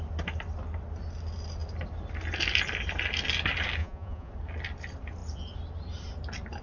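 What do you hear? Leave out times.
Small clicks, scrapes and light metallic clinks of a hand screwdriver working screws out of a car's plastic tailgate trim panel, over a steady low hum.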